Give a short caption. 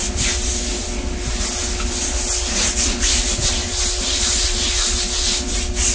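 Palms rubbing back and forth over the bare skin of a person's upper back and shoulder during a massage rub-down.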